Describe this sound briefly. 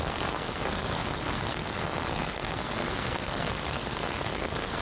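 Heavy rain pouring down in a dense, steady hiss.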